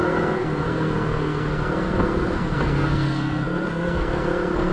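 Motorcycle engine running while riding. Its note steps down and up a few times with the throttle, over a steady low rumble of wind and road noise.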